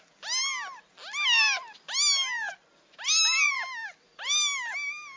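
Domestic cat meowing repeatedly: about ten short meows in quick succession, each rising and then falling in pitch.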